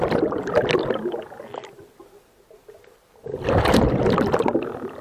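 Scuba exhaust bubbles rushing and gurgling past the camera underwater: two bursts of bubbling about three and a half seconds apart, with a quiet gap between, at the pace of a diver's breaths out through a regulator.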